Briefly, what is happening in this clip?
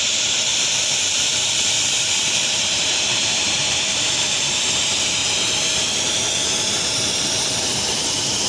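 Jet aircraft engine running on the apron: a steady high whine and hiss with a faint underlying tone, its pitch bands slowly drifting.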